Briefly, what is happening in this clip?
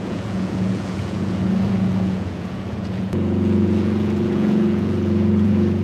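Motorboat engines running at speed, with a steady engine drone over the rush of water.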